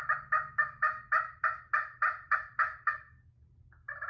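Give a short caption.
Glass side of a slate-over-glass pot call, played with a purple heart striker, making yelps that imitate a hen turkey.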